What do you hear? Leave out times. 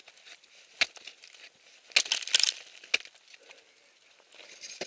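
Ice axe and crampons striking the ice of a frozen waterfall: irregular sharp strikes and chinks.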